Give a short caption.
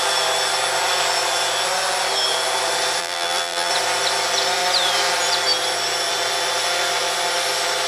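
Quadcopter drone propellers humming steadily, a layered buzzing whine whose pitch wavers slightly as the motors adjust to hold a hover. Short bird chirps come and go over it.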